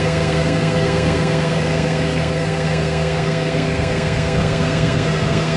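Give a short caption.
Cooling fans of a running desktop PC, among them a clear LED case fan set under the graphics card, giving a steady whirring hum with a low drone and a few fixed higher tones.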